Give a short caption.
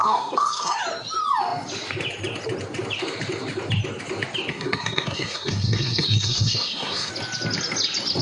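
Flour being sifted through a hand-shaken wooden sieve over a stainless steel bowl: a soft rustle with many small taps. Birds chirp in the background.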